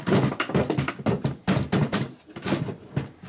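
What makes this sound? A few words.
wood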